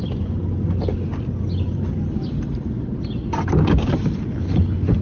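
A soft-sided suitcase is loaded into a hatchback's cargo area: a cluster of knocks and thumps about three and a half seconds in as it goes down onto the cargo mat, then two lighter bumps near the end, over a steady outdoor background hum.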